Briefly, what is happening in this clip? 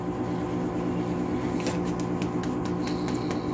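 A steady machine hum throughout, with short bursts of rustling and scraping from towels being handled and rubbed over newborn puppies.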